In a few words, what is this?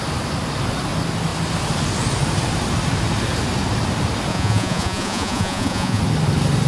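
vehicle engine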